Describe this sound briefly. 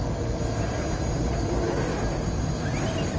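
Summa L3214 textile laser cutter running.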